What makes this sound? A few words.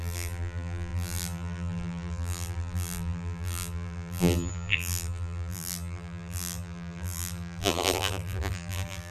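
broom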